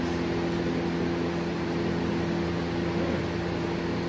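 Steady machine hum, a constant drone of several low tones over a wash of hiss, from a motor or fan running in a workshop.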